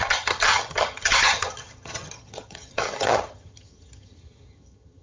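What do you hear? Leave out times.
Clear plastic blister packaging crackling and clicking as it is handled and a toy is pulled out of it.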